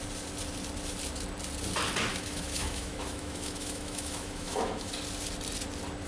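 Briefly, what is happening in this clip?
Siberian chipmunk rustling through dry hay bedding.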